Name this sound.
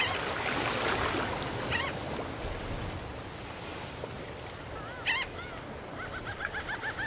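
ocean waves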